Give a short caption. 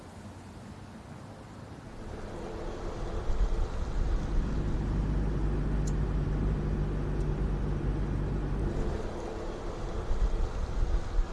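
A car driving along a road.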